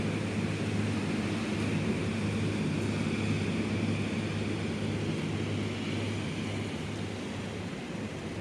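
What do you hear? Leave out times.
A boat's engine running with a steady low drone, under a constant hiss of water rushing past the hull.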